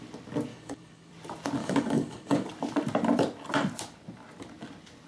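Kittens scrambling over and inside a cardboard box: irregular scratches, taps and soft knocks of paws and claws on cardboard, with a couple of louder knocks about two and a half and three and a half seconds in.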